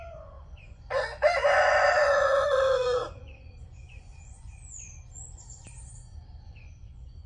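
A rooster crows once, loud and long: a drawn-out cock-a-doodle-doo starting about a second in, lasting about two seconds and ending abruptly. In the first half second the end of a fainter crow fades out.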